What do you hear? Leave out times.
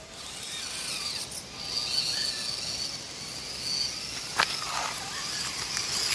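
Axial SCX24 RC crawler creeping through a mud pit.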